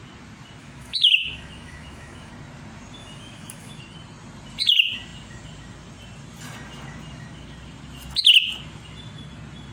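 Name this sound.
bulbul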